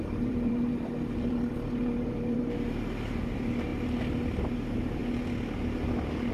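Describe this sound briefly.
Class 14 diesel-hydraulic locomotive running steadily ahead of the carriage, its engine drone over the rumble of the wheels on the track.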